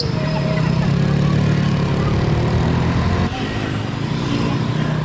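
Engine of a moving auto-rickshaw running steadily through city traffic, with road noise. A brief sharp sound comes just after the start, and the engine note shifts about three and a half seconds in.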